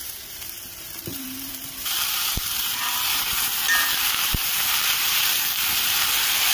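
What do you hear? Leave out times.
Chopped onions and tomatoes sizzling in butter in a black kadai while a metal spoon stirs them.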